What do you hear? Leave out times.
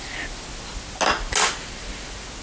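Plastic stamping tools being handled.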